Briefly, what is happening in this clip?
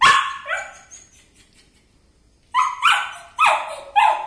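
Small white spitz-type dog barking.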